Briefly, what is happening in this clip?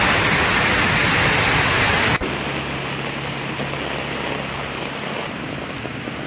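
Muddy floodwater rushing down a stream channel, a loud steady roar of water.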